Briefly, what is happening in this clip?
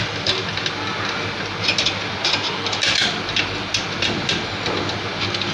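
Scattered irregular clicks, taps and knocks from an opened computer power supply's metal case and circuit board being handled and set down on a desk.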